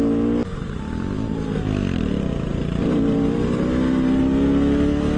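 Bajaj Pulsar RS200's single-cylinder engine revving under hard acceleration. The revs rise, cut off sharply a little under half a second in at a gear change, dip and pick up again, then climb steadily through the second half.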